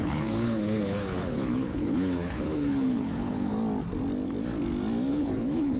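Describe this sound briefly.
Off-road dirt bike engine being ridden hard, its revs rising and falling constantly as the throttle is worked, with quick up-and-down sweeps over the latter half.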